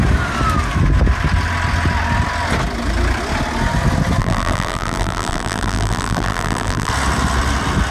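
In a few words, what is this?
tractor engine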